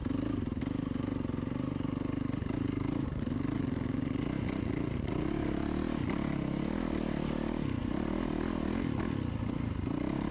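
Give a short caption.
Yamaha YZ450FX single-cylinder four-stroke dirt bike engine running steadily at low revs while being ridden, the revs wavering a little with the throttle.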